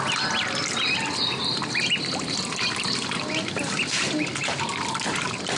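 A brood of domestic ducklings peeping: many high, thin calls scattered and overlapping.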